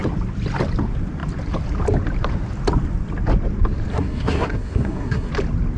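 Water lapping against a fishing boat's hull with a steady low rumble, a faint hum, and many small irregular taps and clicks.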